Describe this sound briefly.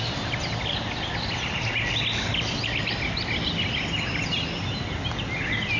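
Many birds singing at once in a spring evening chorus by a river.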